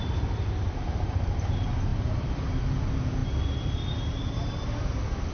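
Steady low rumble of street traffic, with a few faint high tones near the middle.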